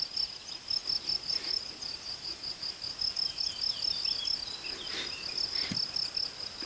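Crickets chirping steadily: a continuous run of short, high-pitched pulses repeating several times a second.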